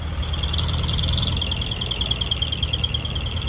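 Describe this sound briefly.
Truck engines running low and steady as trucks pull slowly into the lot.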